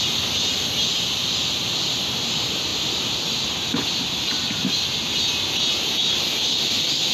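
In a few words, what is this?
insects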